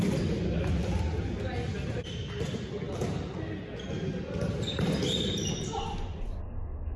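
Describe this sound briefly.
Spikeball game: repeated sharp smacks of the small ball being hit by hand and bouncing off the round net, irregularly spaced, with players' voices calling out, echoing in a large gym hall.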